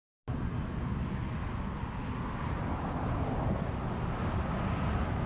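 Silence for under a second, then a sudden start of steady road traffic noise: a continuous rush with a heavy low rumble.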